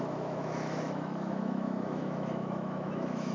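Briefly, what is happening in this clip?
Motorcycle engine running on the move, with wind rushing over the microphone.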